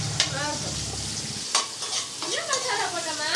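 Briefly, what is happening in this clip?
Chopped onion and green capsicum sizzling in a metal kadai while a steel spoon stirs them: a steady sizzle, with a few sharp taps of the spoon on the pan.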